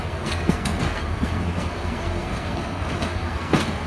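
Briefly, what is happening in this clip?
PT INKA-built passenger coach wheels running along the track, heard at the open coach window. There is a steady low rumble, broken by irregular sharp clicks and clanks as the wheels cross rail joints.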